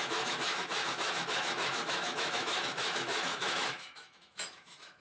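Small hand-held hacksaw blade sawing through a tab in thin sheet metal with rapid, even strokes, freeing a panel from the dome skin. The sawing stops about four seconds in, followed by a light knock.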